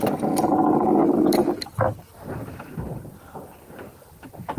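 A muffled rumble for about the first two seconds, with sharp knocks and clicks of handling on a wooden fishing boat, then quieter scattered knocks.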